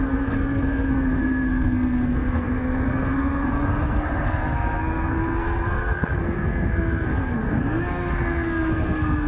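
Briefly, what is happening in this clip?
Sport motorcycle engine under hard track riding, its note climbing and falling as the rider opens and closes the throttle through the corners.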